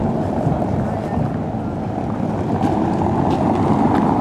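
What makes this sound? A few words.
car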